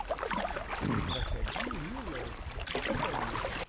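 Kayak paddle strokes: water splashing and dripping off the paddle blades and lapping along the hull as the kayak moves on a small river. A single sharp click comes near the end.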